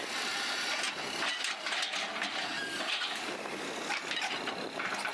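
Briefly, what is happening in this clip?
Diesel engines of heavy earthmoving machines, a bulldozer and an excavator, running steadily under load.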